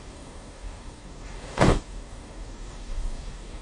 clothes thrown on wooden floor. Zoom H6n and sennheiser mkh 60